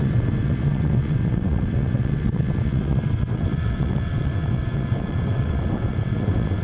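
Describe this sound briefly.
Brushless electric motor and propeller of a foam Fun Jet RC plane, heard from the onboard camera as a steady high whine over heavy wind rush.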